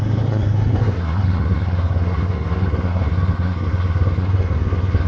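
Motorcycle V-twin engine running on the move, heard from the bike. Its note dips about a second in, then holds steady.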